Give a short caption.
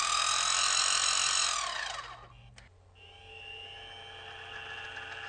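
Central Machinery mini mill spindle running on its factory gear transmission: a loud gear whine that climbs in pitch as the speed is turned up.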